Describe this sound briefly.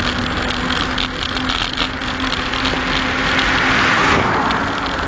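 A car passing the bicycle.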